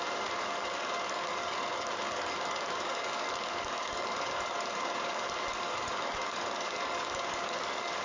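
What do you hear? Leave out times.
Home-movie film projector running: a steady mechanical whir with a fast, fine clatter from the film advance, unchanging throughout.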